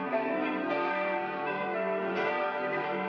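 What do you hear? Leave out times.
Partial peal of four church bells ringing together for a service, their strokes overlapping in a steady, irregular stream. The bells are tuned D, E, F-sharp and B, cast in 1922 by Colbacchini of Trento and Cavadini of Verona.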